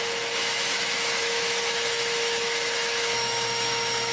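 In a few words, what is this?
vacuum cleaner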